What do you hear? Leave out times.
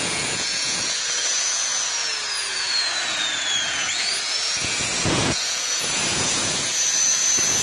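Angle grinder cutting through a metal exhaust pipe.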